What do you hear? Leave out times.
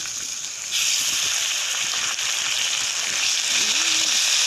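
Hot oil sizzling on a flat iron tawa as masala-coated mackerel are laid in to shallow-fry.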